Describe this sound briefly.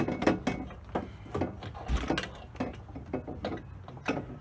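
Hand ratchet wrench clicking in irregular runs as it is worked back and forth, tightening the 11 mm bolts on the rear drum brake backing plate.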